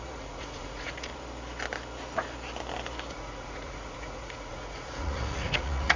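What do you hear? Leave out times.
Glossy pages of a large photobook being handled and turned: soft paper rustles and a few small clicks.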